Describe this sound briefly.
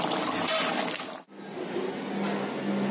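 Metal spatula stirring and scraping a kadai of bubbling fish curry, with a few sharp knocks against the pan.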